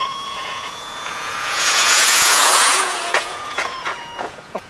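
High-speed electric RC car making a speed run past the camera: a high motor whine with rushing noise swells to a loud peak about two and a half seconds in, then fades as it goes away. A sharp crack comes a little after three seconds, and a quick run of clicks follows near the end.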